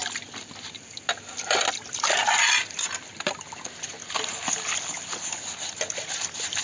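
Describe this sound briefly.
Liquid poured and splashing into a metal pot in irregular bursts, with metal bowls and a lid clinking and scraping now and then.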